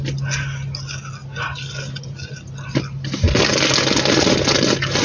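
Crunchy snack being chewed close to the phone's microphone, with small clicks. About three and a half seconds in, a louder stretch of close crackling and crinkling begins. A low steady hum runs underneath.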